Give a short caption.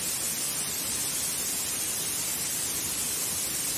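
Small waterfall splashing steadily into a pool: a constant rushing hiss, strongest in the high register, with no change in level.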